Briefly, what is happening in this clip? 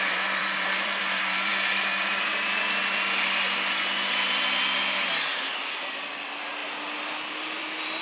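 Large electric scale model helicopter (Vario SA-341/342 Gazelle, 2.36 m rotor) flying low: a steady whirring rush of rotors over a hum from the electric drive.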